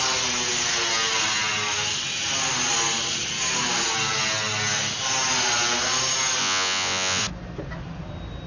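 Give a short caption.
Handheld power tool running under load on a metal frame.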